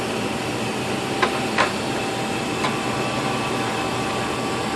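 A few light clicks, three in the first three seconds, from handling and feeding paper into the autoclave's small built-in thermal printer, over a steady machine hum.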